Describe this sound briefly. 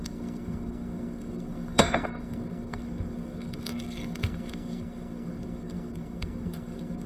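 Kitchen knife cutting a red bell pepper on a bamboo cutting board.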